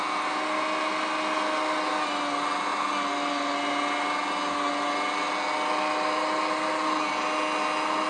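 Anko 300 W electric meat mincer running loud and steady at an unchanging pitch, a screaming whine from its motor and gearing as it grinds cubed porterhouse beef with ease. The owner puts the noise down to a high reduction gear ratio driving a slow, high-torque auger.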